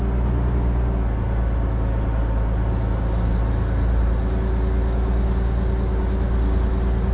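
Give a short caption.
Van's RV-10's piston engine and propeller running steadily at low taxi power, a deep even drone with a steady hum over it.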